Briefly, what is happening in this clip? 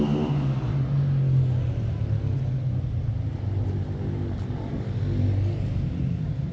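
A motor vehicle's engine passing close by.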